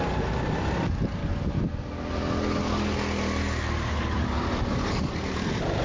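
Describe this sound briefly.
Go-kart engine running under changing throttle as the kart is driven around the track, its pitch rising and falling with speed.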